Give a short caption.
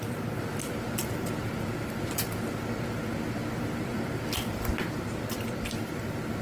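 Close-up eating sounds from chewing chicken wings and sucking sauce off fingers: scattered short clicks and smacks over a steady low room hum.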